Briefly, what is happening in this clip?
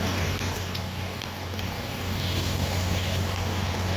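Steady low hum of a vehicle idling in stopped traffic.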